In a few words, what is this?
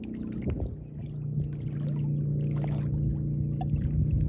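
engine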